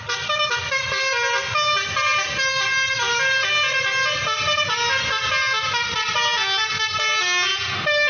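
Multi-tone 'basuri' telolet bus horn playing a fast tune, one pitched note after another, each changing several times a second with no break.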